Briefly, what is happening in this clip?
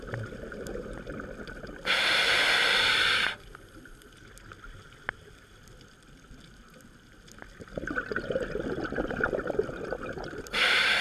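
Scuba diver breathing through a regulator underwater.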